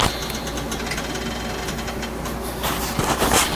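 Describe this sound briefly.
A few light clicks and clinks of a spoon and a small glass bowl over a nonstick pan while cooking oil is poured in.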